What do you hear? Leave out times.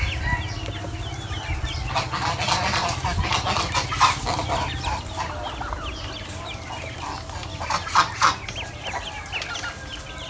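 A group of ducklings peeping continually, many short high calls overlapping.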